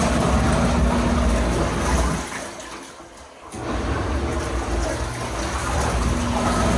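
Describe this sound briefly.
Costway portable mini washing machine on its wash cycle: the motor hums while water and a towel slosh in the tub.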